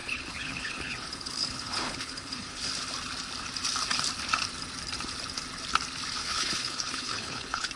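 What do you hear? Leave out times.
Fast river water rushing and lapping around the boat, with scattered splashes as a hooked lenok thrashes at the surface. A faint steady low hum runs underneath.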